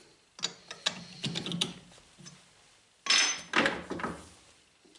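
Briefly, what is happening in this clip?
Metal lathe with a four-jaw chuck: first scattered metallic clicks and knocks as the chuck key adjusts the jaws.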